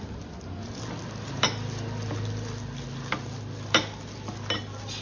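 A plastic-gloved hand dredging chicken through flour and breading in bowls: a soft rustle of glove and flour, with about five sharp clicks as the hand or the pieces knock against the ceramic and glass bowls. A low, steady hum runs underneath.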